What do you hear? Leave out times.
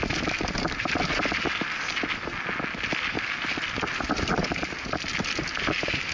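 Scott Aspect 35 mountain bike ridden fast down a dirt singletrack: knobbly tyres rolling over dirt and roots, with a constant dense rattle and clatter from the bike over the bumps, and wind on the microphone.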